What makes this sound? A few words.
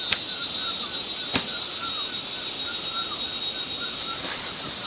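knocks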